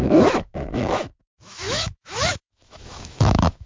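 Zippers being zipped in a series of about five quick separate strokes. The first stroke is the longest and loudest, and two short strokes near the middle rise in pitch as they run.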